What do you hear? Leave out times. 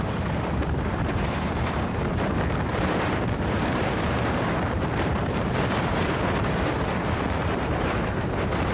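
Wind buffeting the microphone on a moving motorcycle, over the steady low hum of its engine and the road.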